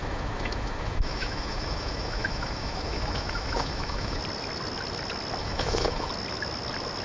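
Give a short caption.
Loud, steady trickling water as picked up by a night trail camera's microphone, with a thin high whine that comes and goes.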